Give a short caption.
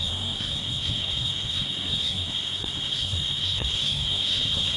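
Night-time insect chorus: a steady high trill.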